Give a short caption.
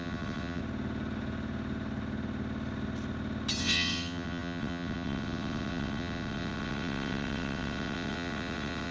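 Steady engine drone with a few sharp metal clanks scattered through it: steel tire irons striking a steel 19.5-inch truck wheel as a tire is levered off its rim by hand.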